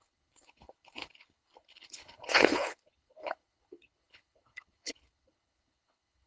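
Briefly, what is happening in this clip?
Close-miked chewing of rice and fried egg.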